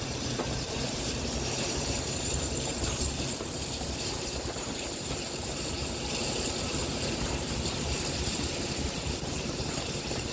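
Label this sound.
diesel locomotive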